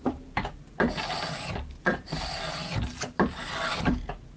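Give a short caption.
A handmade spokeshave with a 1095 steel blade pulled in quiet shaving strokes along a strip of wood, each stroke a short scrape, with sharp clicks between strokes.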